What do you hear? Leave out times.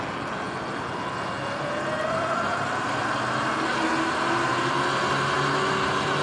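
Sur-Ron electric dirt bike's motor whining under wind and tyre noise, its pitch gliding up and down with the throttle.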